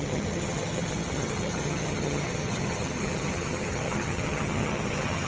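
Steady hiss of a shallow stream running over rocks and spilling over a low stone weir.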